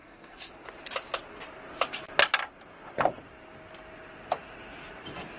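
Scattered light clicks and knocks, irregularly spaced, the loudest a few about two and a half seconds in, over a faint steady tone.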